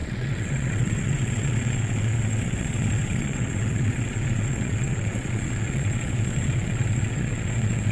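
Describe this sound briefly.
Fire truck's diesel engine idling steadily with a low rumble.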